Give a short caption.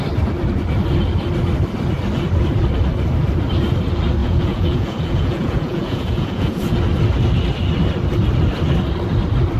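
Shinkansen bullet train running at speed, heard inside the passenger car: a steady low rumble with a faint high tone over it.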